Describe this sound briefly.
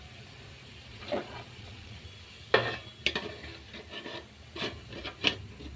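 Metal kitchenware clinking and knocking.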